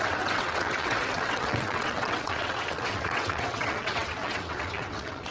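Audience of children and parents applauding, a dense patter of hand claps that gradually dies down.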